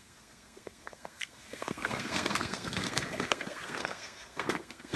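Scratchy, rustling mouth noises with many small clicks as a spoiled-milk-flavoured BeanBoozled jelly bean is chewed, starting about one and a half seconds in, with a few sharper knocks near the end.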